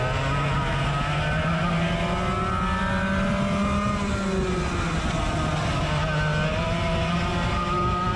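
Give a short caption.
Onboard sound of a 100cc two-stroke kart engine at racing speed.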